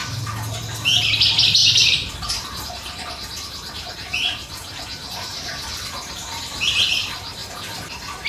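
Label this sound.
songbird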